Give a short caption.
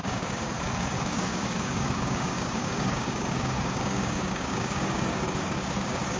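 Crawler bulldozer's diesel engine running under load as it pushes earth with its blade.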